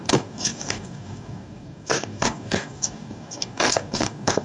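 Tarot deck being shuffled by hand: a series of sharp card snaps and taps in irregular groups, with a short pause after the first second and a quick cluster near the end.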